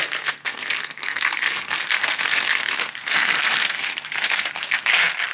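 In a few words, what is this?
plastic packet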